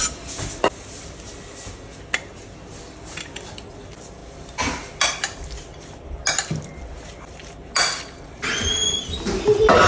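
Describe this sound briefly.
Knife cutting, chopping and scraping on a wooden cutting board: scattered sharp knocks of the blade on the board.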